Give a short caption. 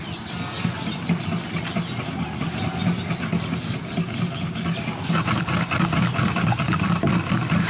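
Wooden pestle pounding and grinding chili paste in a wooden mortar.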